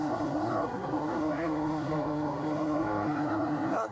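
Boat engine running steadily underway, a constant drone with a strong even hum.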